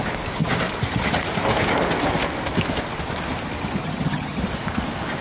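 Hoofbeats of a Warmblood x Welsh pony moving on soft indoor-arena footing: a run of dull thuds.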